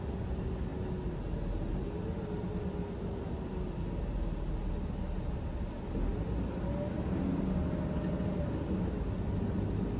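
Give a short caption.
Cummins ISL9 diesel and drivetrain of a 2013 Gillig BRT transit bus, heard from inside the cabin while the bus drives: a steady low rumble with a thin whine that rises and falls several times as the bus speeds up and slows.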